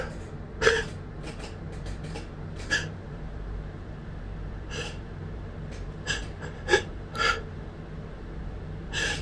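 A person sniffing and catching their breath between sneezes: about eight short, quiet sniffs and breaths spaced a second or two apart, the first the loudest.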